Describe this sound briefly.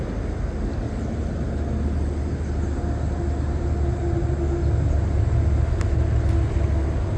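Steady low outdoor rumble.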